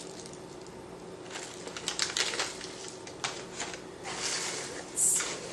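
Rustling and crinkling of snack packaging and box filler as items are handled and rummaged from a cardboard shipping box, in a string of short bursts, the loudest a little past four and a half seconds in.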